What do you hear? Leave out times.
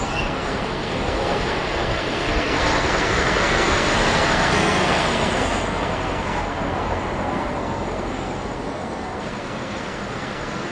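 Tractor-trailers pulling past at low speed: diesel engines running and tyres on pavement.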